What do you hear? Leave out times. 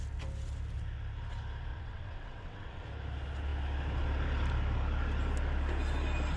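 Vehicle engine idling.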